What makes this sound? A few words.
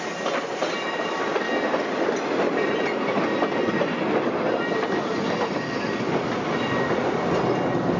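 steam train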